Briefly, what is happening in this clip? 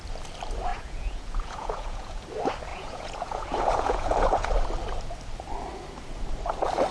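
Water splashing in irregular bursts as a hooked trout thrashes at the surface close to the bank and is drawn into a landing net, over a steady low wind rumble on the microphone.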